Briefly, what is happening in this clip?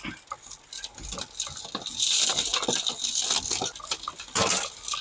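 Soil and stones being screened through a homemade scrap shaker table and wire-mesh trommel: irregular pattering, clicking and knocking of grit and stones on the mesh and boards.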